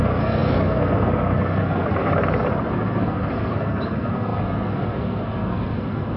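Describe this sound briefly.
Tracked armoured vehicle driving past close by.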